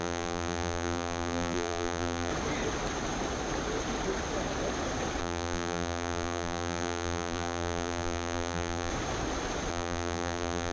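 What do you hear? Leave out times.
Steady rushing outdoor ambience beside a pond.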